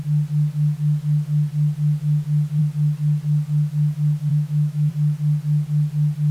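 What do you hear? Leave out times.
Isochronic tone for brainwave entrainment.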